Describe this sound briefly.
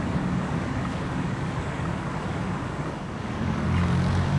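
Road traffic: motor vehicle engines running and passing.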